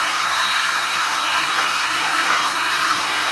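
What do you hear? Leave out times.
Handheld heat gun running steadily: an even rush of blown air with a constant low hum from its motor.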